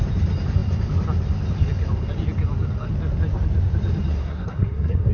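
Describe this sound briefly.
Steady low rumble of a moving bus, engine and road noise heard from inside the cabin.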